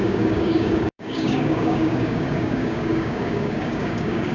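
Steady indoor ambience of a crowded attraction queue: a low rumble with a steady hum. It cuts out completely for a moment just over half a second in.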